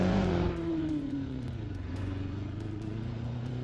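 Motor vehicle engine running, its pitch dropping over the first two seconds and then climbing again, as if it slows and then speeds up. It follows a short loud rush of noise at the very start.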